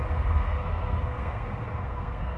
bridge over Frankenschnellweg, Nürnberg/Muggenhof
Nuremberg, Germany